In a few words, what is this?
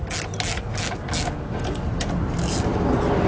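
socket ratchet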